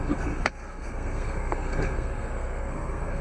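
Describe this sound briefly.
Steady hiss.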